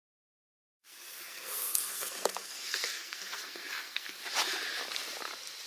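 Dead silence for about a second, then quiet outdoor ambience with scattered rustles and sharp clicks, typical of footsteps and movement in forest leaf litter, and a brief high arching chirp near the middle.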